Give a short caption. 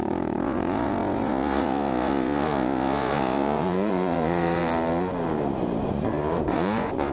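2017 Yamaha YZ250F's four-stroke single-cylinder engine revving up and down over and over as the bike is ridden hard, pitch climbing on the throttle and dropping off again many times.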